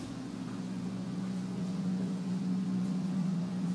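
Room tone: a steady low mechanical hum over faint hiss, growing a little stronger about a second in.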